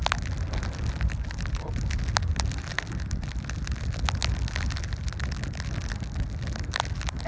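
Wind buffeting the microphone as a steady low rumble, with scattered light ticks and taps at irregular moments.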